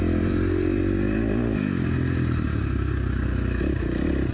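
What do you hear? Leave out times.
Dirt bike engine running continuously as it is ridden along rough single track, the throttle rising and easing. Rattles and clatter come from the bike over the uneven ground.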